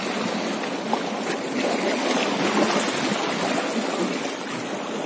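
Sea water washing against the boulders of a rock breakwater, a steady rushing noise.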